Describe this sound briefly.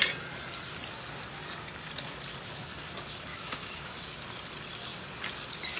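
Chicken pieces deep-frying in a pan of hot oil: a steady bubbling sizzle with faint crackles.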